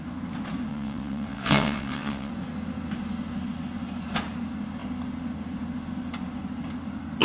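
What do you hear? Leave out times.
Hyundai 220 crawler excavator's diesel engine running steadily while it digs and swings, with a few sharp knocks from the bucket and boom working.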